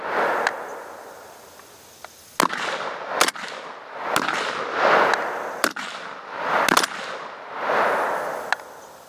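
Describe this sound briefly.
M1 Garand .30-06 rifles firing semi-automatically at their own pace from a line of shooters.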